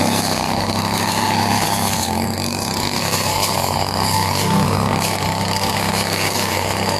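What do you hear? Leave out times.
Small two-stroke engine of a backpack brush cutter running continuously, its revs wavering up and down as the throttle is worked.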